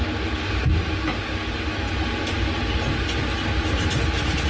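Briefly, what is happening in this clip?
Steady low kitchen hum, with irregular soft thumps and a few sharp knocks from food being prepared at the counter.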